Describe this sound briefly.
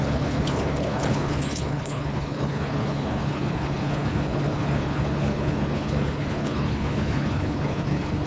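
An engine running steadily at an even speed, with a few faint clicks over it.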